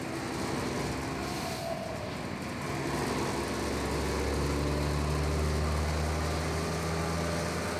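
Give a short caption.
Mercedes-Benz 1721 bus's turbo-diesel engine fitted with a whistle insert ('pente') in its KKK K27 turbocharger, heard from inside the moving bus.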